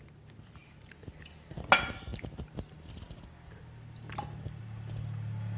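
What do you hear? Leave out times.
A spoon tapping and scraping against a plate and bowl in scattered light clinks.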